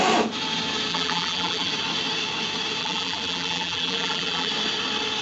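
Claw machine's small geared drive motors running with a mechanical whine that cuts off abruptly under half a second in, followed by a fainter steady mechanical whirring.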